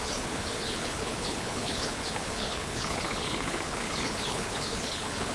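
Small birds chirping, a scattered run of short high chirps, with a brief rapid rattle about two and a half seconds in, over the faint buzz of bees working hollyhock flowers.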